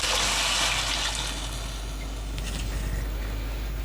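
Water pouring from a plastic jug into a steel pot of chicken pieces, the rush tapering off over about two seconds and leaving a faint steady hiss.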